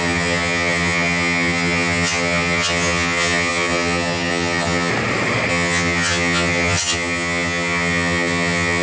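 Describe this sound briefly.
Metal clicks and clatter as a stainless portable heater is handled and put together.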